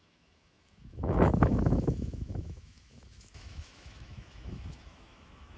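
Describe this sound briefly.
Wind buffeting the microphone.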